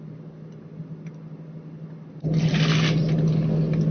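Ceiling fan running: a steady motor hum with a rush of air, which jumps suddenly much louder about two and a half seconds in, with a short burst of noise at the jump, then carries on steadily.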